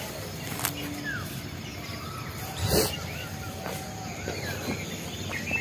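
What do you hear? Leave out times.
Several birds chirping and calling at intervals over a steady outdoor hiss.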